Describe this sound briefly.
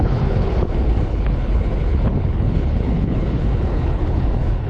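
Yamaha NMAX scooter's single-cylinder engine running under way, with a steady rush of wind and road noise.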